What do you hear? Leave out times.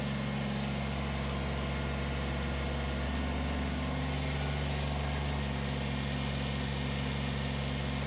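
Kubota BX23S tractor's three-cylinder diesel engine running steadily while the loader hydraulics are held at relief for a pressure test.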